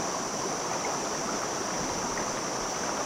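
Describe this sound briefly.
Shallow mountain stream rushing over rocks and between boulders: a steady, even rush of water with no pauses. A constant high-pitched hiss runs over it.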